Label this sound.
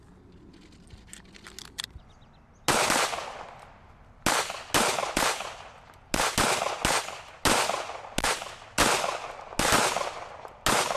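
pistol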